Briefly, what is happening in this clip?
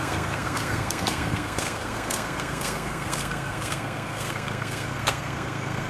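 Steady low hum of an idling engine, with irregular footsteps scuffing on concrete.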